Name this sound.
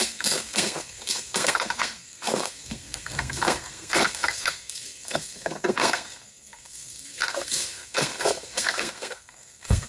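harvesting pole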